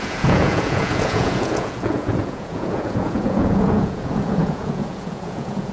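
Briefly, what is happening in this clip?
Heavy rain pouring down with rumbles of thunder.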